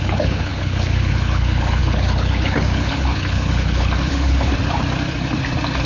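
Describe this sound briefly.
Land Rover Discovery's engine running at low revs as it crawls over a rocky track, with stones clicking and knocking under the tyres.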